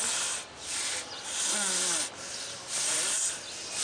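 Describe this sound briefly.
Condoms being blown up by mouth.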